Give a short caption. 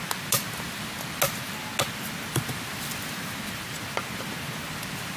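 A machete striking wood in sharp single blows at uneven intervals, some in quick pairs.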